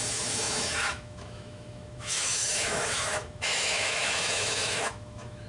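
Airbrush spraying paint in separate bursts of hiss, going quiet each time the trigger is let off. There are four bursts: one at the start, two with only a brief break between them in the middle, and one starting near the end.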